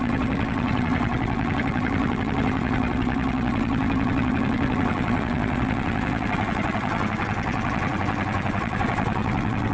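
Engine of a small wooden fishing boat running steadily under way, with a rapid, even beat.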